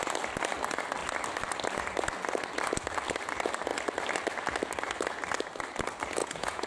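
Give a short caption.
Audience applauding.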